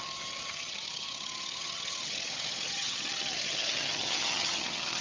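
Racing lawn mower engines running hard in a pack, a dense steady engine noise with the whining pitch of individual mowers bending up and down as they pass in the first couple of seconds.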